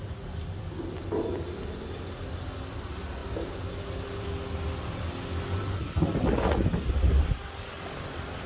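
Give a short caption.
Steady low rumble and hum of background noise.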